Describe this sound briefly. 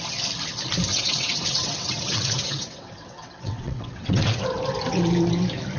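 Kitchen tap running into a stainless steel sink as a fish is rinsed under the stream.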